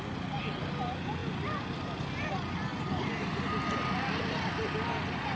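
Heavy diesel equipment running steadily: a Caterpillar hydraulic excavator working as it lifts a wrecked car and loads it into an articulated dump truck, with faint voices in the background.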